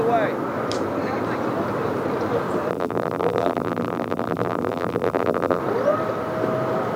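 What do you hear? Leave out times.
Boat outboard motors running steadily, with indistinct voices of people nearby.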